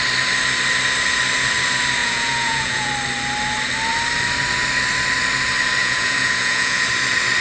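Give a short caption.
A few light clicks.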